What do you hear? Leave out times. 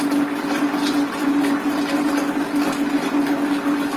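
Steady rush of water with a constant low hum and fine crackling.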